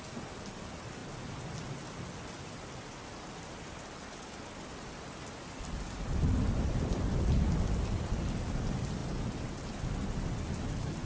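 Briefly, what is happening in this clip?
Heavy rain pouring steadily.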